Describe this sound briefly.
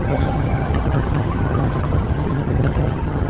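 City street ambience.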